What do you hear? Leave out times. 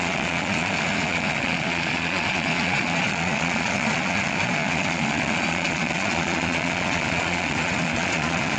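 Swaraj 8100 combine harvester running at work in wheat: engine, cutter bar and threshing drum making a steady, dense mechanical drone with a low hum and hiss.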